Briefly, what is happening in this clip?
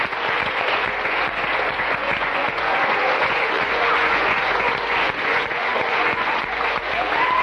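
Audience and cast applauding, a dense steady clapping with a few whoops and shouts.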